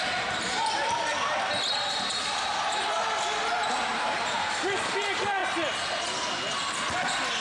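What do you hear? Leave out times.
Basketball game din echoing in a large hall: many overlapping distant voices, sneakers squeaking on the court and a ball bouncing, with no single sound standing out.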